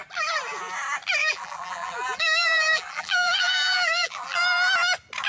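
Two red foxes squabbling, giving a string of high, wavering screams back to back, which stop about half a second before the end.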